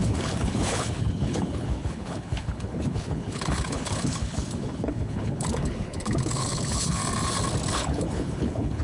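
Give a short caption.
Wind and water noise on a small fishing boat, with a spinning reel's drag giving line in stretches as a hooked yellowfin tuna makes a run.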